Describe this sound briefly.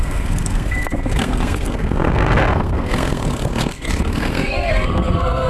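Off-road vehicle engine revving up and down in slow swells as it rides over sand dunes. After a short dropout, a loud, steady rushing noise of riding with wind on the microphone takes over.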